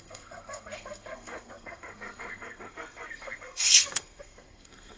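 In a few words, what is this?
guinea pig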